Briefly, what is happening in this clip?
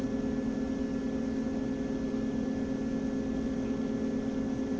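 Steady low hum with a few fainter held tones above it, unchanging throughout: room tone from an unattended recording setup.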